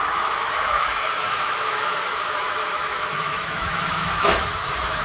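K'nex inverted roller coaster car rolling along its plastic tube track, a steady whirring rattle, with one sharp knock about four and a half seconds in.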